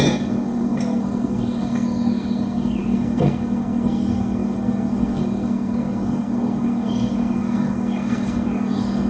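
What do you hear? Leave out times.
Sharp metal clanks as a 1/4-inch stainless steel rod is bent in a steel bench vise with a tube slipped over it for leverage. There are four clanks.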